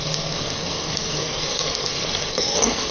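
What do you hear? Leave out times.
Sliced onions frying in hot oil with whole spices, a steady loud sizzle.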